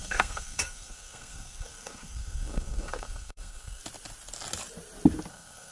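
Knife cutting a whole watermelon on a wooden chopping board: a few sharp taps and cracks of the blade and rind, over a low rumble.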